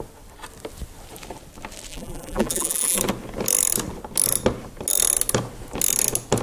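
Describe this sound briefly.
Socket ratchet turning screws into a plastic snowmobile hood.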